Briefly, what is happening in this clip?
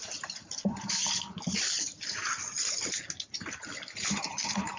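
Macaques in a tree: irregular crackling and rustling in short bursts, from leaves and twigs being moved and handled.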